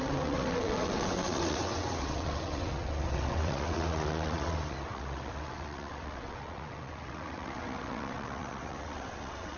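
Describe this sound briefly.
Road traffic: motor vehicles driving past close by, one after another, over a steady rumble.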